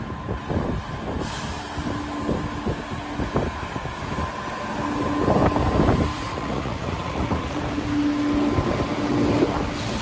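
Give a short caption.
Eurostar Class 373 high-speed electric train running in slowly alongside the platform.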